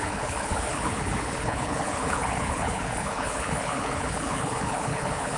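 Steady rushing noise of flowing water from a stream or waterfall, with no distinct events.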